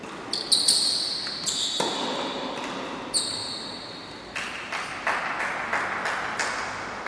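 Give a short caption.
A tennis rally in a large indoor sports hall: sharp racket strikes and ball bounces ring and echo, with short high shoe squeaks on the court floor.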